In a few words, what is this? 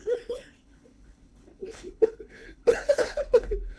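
laughter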